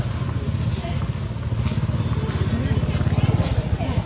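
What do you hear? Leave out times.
An engine running steadily near idle, a low rumble, with faint voices over it.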